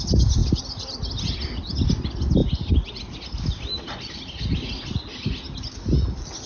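Birds chirping in the background, with irregular low thumps and rumbles about once a second.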